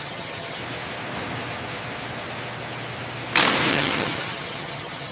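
Steady hissing workshop ambience, broken just under three and a half seconds in by a sudden loud burst from a handheld pneumatic power tool that fades away over about a second.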